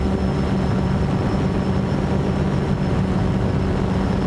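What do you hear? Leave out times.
DJI Phantom 2 quadcopter's brushless motors (T-Motor MN2214) and propellers running steadily in flight, heard from the GoPro on board. A steady, loud multi-tone hum and whine over a rushing hiss, its pitch shifting slightly as the motors adjust.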